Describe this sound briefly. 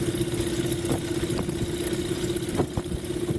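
Tecnam ultralight aircraft's piston engine and propeller running on the ground.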